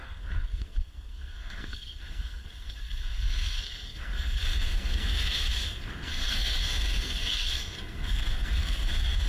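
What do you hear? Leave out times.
Skis hissing and scraping over packed snow as a skier runs down a piste, swelling and easing with each turn, with wind rumbling on the microphone.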